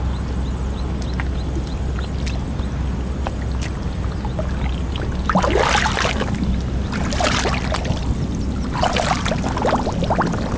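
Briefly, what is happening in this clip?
Hands working through wet mud and shallow muddy water to catch a fish: scattered small wet squelches and splashes.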